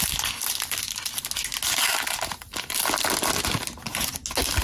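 Foil wrapper of a 2011-12 Panini Contenders hockey card pack being torn open and crinkled by hand, in several crackling bursts.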